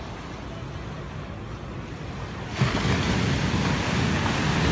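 Small ocean waves breaking and washing up on a sandy beach, heard as a steady rushing noise. About two and a half seconds in, the rush turns suddenly louder and fuller.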